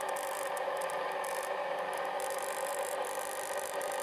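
Rotary inverter (motor-generator with a 230-volt output) running steadily: a constant hum of many tones with a flickering, scratchy hiss from the carbon brushes on the commutator, the end that makes most of the noise; the brushes need cleaning.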